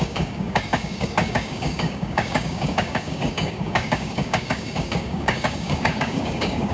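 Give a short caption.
Indian Railways push-pull Shatabdi Express, hauled by WAP-7 electric locomotives, running past at speed.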